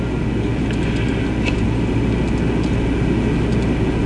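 Steady low rumble of room background noise with a constant low electrical hum underneath and a few faint clicks.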